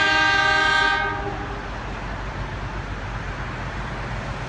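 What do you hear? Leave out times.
A pair of NSW 44 class Alco diesel-electric locomotives hauling a heritage passenger train approach and pass.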